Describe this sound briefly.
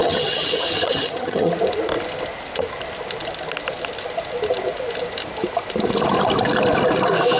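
Scuba diver breathing through a regulator, heard underwater: four breaths, each a gush of exhaled bubbles ending in a short hiss, with quiet stretches between them.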